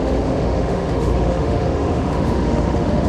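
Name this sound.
bus engine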